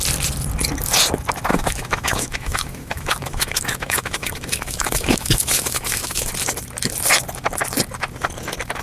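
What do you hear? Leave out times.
Close-miked eating.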